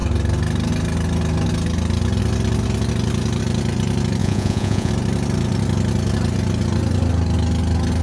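Small engine of a motorized outrigger fishing boat (bangka) running steadily and loud.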